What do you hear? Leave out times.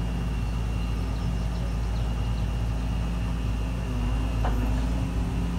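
Excavator's diesel engine running steadily while the machine works, a low even drone.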